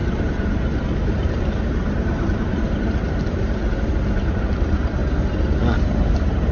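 Boat engine running at idle: a steady low rumble, with a couple of faint clicks about six seconds in.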